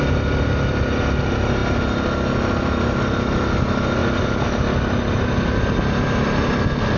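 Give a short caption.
ATV engine running steadily at cruising speed as the quad travels along a gravel road.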